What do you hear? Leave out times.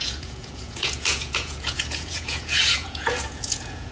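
Knife slicing through a raw beef strip loin on a cutting board: faint scraping and light taps.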